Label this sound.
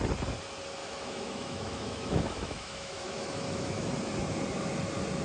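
car wash dryer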